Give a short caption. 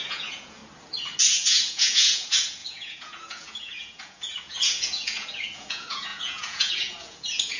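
Budgerigars chattering: a dense, continuous stream of chirps, warbles and squawks.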